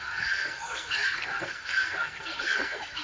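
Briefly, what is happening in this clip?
Chickens calling from a coop.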